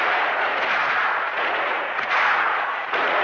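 Street-riot noise from archival film: a loud, dense, rushing roar of blasts, with a couple of sharper cracks in the second half, as of tear-gas grenades and explosions going off amid smoke.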